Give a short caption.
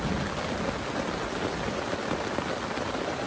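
Heavy rain pouring steadily.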